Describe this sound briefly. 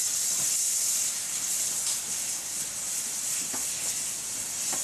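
Steam escaping with a steady hiss from GWR 4-6-0 steam locomotives standing in steam.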